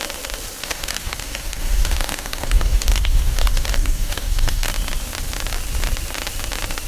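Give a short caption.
Patriot Sticks sparkler burning, giving a steady fizzing hiss full of fine, rapid crackles from the spitting sparks.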